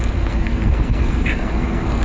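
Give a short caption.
Steady low rumble of wind on the microphone with water stirring around a wading angler.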